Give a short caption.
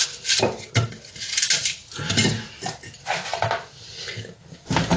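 Kitchen knife cutting through fresh apples and apple pieces being dropped and pressed into a glass jar: irregular crisp cuts, knocks and scrapes with short pauses between them.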